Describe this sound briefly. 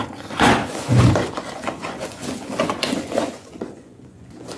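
Cardboard toy box and a plastic action figure being handled: scraping and rustling of the packaging, with a few sharp knocks.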